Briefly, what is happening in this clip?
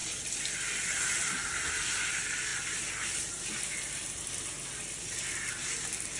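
Kitchen sink faucet running, its spray of water falling steadily onto a wet capuchin monkey and into the sink with an even hiss.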